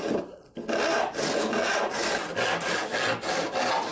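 Freshly sharpened and set crosscut handsaw cutting through a wooden board with quick, even push-and-pull strokes, about two to three a second. After a brief start and pause it settles into the rhythm about a second in. The fresh teeth cut easily, "like butter".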